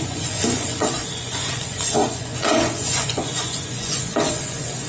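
Silicone spatula stirring a sticky ginger and jaggery paste in a nonstick frying pan: irregular scrapes and knocks against the pan, the loudest about two and a half seconds in.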